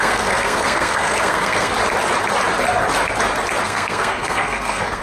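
Audience applauding in a hall, a dense patter of hand claps that thins and dies down near the end. A voice calls out briefly about three seconds in.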